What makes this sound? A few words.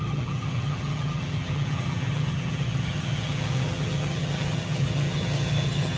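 diesel locomotive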